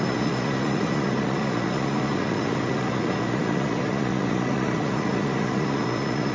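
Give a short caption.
Turbine tour helicopter in flight, heard from inside the cabin: a loud, unchanging low drone from the rotor and engine, with a steady high whine over it.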